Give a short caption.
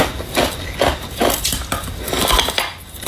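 Crushed ice, frozen together into a clump, being bitten and chewed.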